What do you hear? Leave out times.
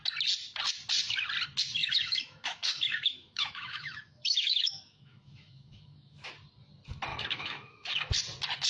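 Budgerigars chattering.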